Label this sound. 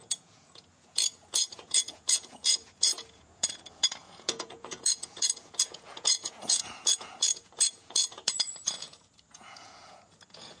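ratchet wrench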